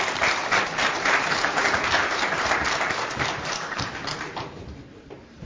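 Audience applauding in a hall, a dense patter of many hands clapping that dies away about five seconds in.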